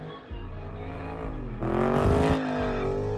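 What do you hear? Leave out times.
A car engine revving hard, its pitch rising and falling again and again, with tires squealing.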